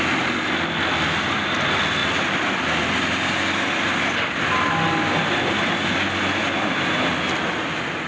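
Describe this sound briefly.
Diesel engines of a mud-stuck dump truck and a Landini Atlantis DT85 four-wheel-drive tractor running under load as the tractor tows the truck out.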